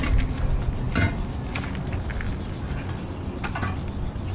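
Metal rake tines scraping and knocking through dry leaves, paper and rubble on a concrete tomb floor. A few short scrapes and clinks, the clearest just over a second in and a pair near the end.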